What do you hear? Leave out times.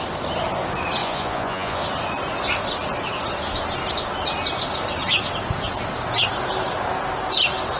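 Songbirds chirping.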